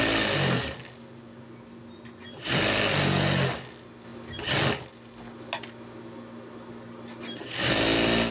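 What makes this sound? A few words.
sewing machine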